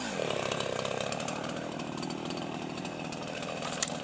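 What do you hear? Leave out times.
Two-stroke petrol chainsaw cutting a branch at full throttle, its engine note wavering under load.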